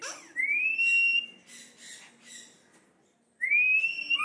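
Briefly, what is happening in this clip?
Male parrot whistling.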